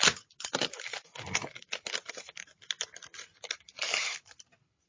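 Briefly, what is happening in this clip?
Paper and plastic packaging being torn open and crinkled by hand as a scarf is unwrapped: irregular rustling and ripping.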